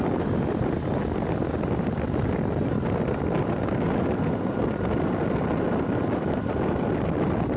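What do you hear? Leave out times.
Steady wind rush buffeting the microphone of a moving vehicle, mixed with the vehicle's running and road noise. The noise stays level throughout, with no separate events.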